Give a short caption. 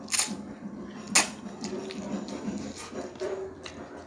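Close-miked chewing of a mouthful of fried instant noodles.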